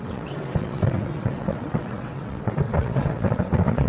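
Fireworks shells bursting in quick succession, a run of bangs that comes thicker and louder in the second half.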